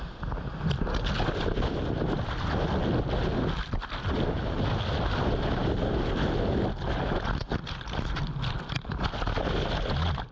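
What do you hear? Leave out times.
Churning whitewater of a flooded river in a hole, washing right over the microphone: a loud, steady rush of water.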